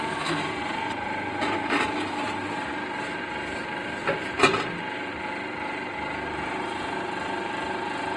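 Plasma welding machine running on a longitudinal seam welder: a steady hum with a high steady tone, broken by a few short sharp clicks, the loudest about four and a half seconds in.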